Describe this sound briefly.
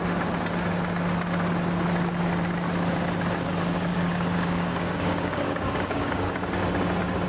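Heavy diesel engines of a Kobelco hydraulic excavator and a crawler bulldozer running steadily close by, with a Hino 500 dump truck's engine among them.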